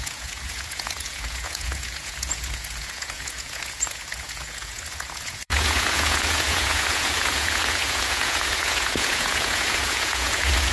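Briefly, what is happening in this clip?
A steady patter of many small ticks over a hiss, the sound of rain.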